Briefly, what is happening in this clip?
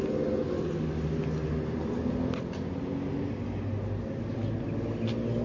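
Steady low rumble of a motor vehicle engine running on the street, with a few faint clicks.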